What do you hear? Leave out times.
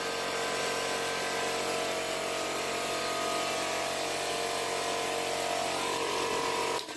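Ingco 2 HP, 24-litre portable piston air compressor running steadily with a level motor-and-pump hum.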